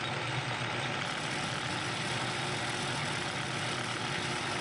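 Metal lathe running steadily with an even motor-and-gear hum while it takes a spring pass on a cast iron workpiece, a light finishing cut at the same setting that takes off only a little fuzz.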